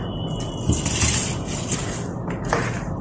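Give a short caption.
Handling noise from an RGB LED strip reel and its adapter cable: small clicks and a brief plastic crinkle as the plug is connected and the reel is set down on a wooden desk.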